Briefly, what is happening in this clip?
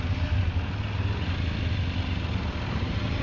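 Honda Tiger motorcycle engine, a single-cylinder four-stroke, running steadily under load as it pulls a homemade mini dump truck carrying about 1.6 tonnes of sand at low speed.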